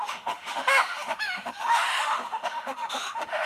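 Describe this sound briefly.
A flock of chooks and roosters squawking and clucking in a continuous, agitated chorus, with roosters calling among them.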